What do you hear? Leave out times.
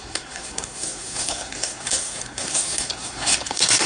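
A frosted snap-on plastic hard case being pried off a MacBook Pro.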